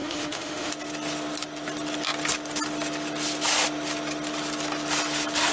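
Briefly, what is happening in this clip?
Large cardboard shipping box being opened and handled.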